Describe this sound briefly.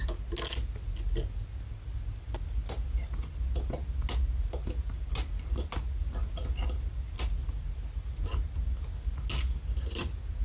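Small metal repair tools (tweezers, a pry tool, a small screwdriver) clicking, tapping and scraping on an emptied iPhone XS Max housing. Scattered faint clicks.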